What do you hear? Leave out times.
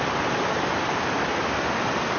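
Steady rushing of a nearby stream, an even, unbroken noise.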